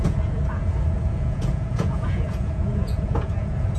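Steady low rumble in the cabin of a Boeing 787-9 airliner on the ground before takeoff, with a faint steady hum and scattered light clicks and knocks.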